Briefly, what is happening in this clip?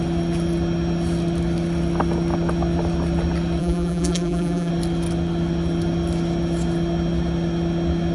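A steady low electrical hum, with scattered small sharp clicks of metal tweezers working on the iPad's home-button flex cable and connectors.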